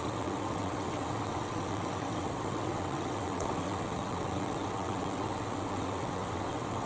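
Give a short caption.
Steady hum and hiss of an electric fan running.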